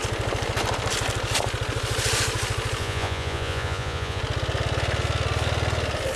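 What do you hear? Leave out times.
A motorbike engine idles with an even low pulse.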